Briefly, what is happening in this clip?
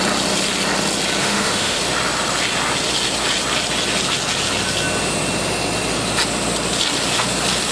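High-pressure water jet spraying onto high-voltage transmission-line insulators, a loud steady hissing rush, during insulator washing.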